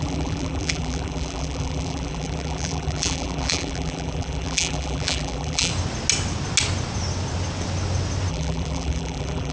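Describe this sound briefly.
Flint and steel being struck to throw sparks onto char cloth.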